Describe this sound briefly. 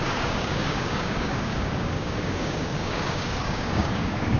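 A steady rushing noise like ocean surf and wind.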